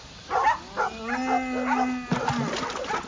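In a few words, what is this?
cow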